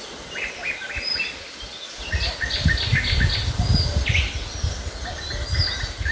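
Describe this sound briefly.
Several woodland songbirds singing at once, with overlapping trills and chirps.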